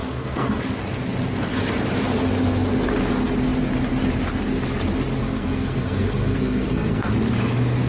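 Thick tomato-based beef stew simmering in a pan as it is stirred, a steady low bubbling rumble, with a spatula clicking against the pan a few times: twice near the start and once near the end.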